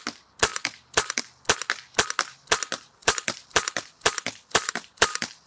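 PepperBall VKS compressed-air launcher firing inert rounds from its magazine, one sharp pop after another at a steady pace of about two a second, each pop followed at once by a fainter second crack. The magazine is being emptied in a steady string of semi-automatic shots.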